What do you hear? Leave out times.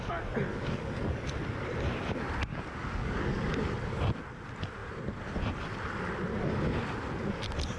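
River whitewater rushing and splashing around an inflatable kayak as it is paddled into a rapid, growing louder as the boat enters the rough water, with wind and spray buffeting the camera's microphone.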